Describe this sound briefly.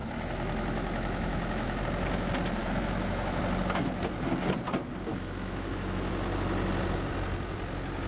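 Komatsu WB140 backhoe loader's diesel engine running steadily, its pitch shifting up and down a few times, with a few short knocks.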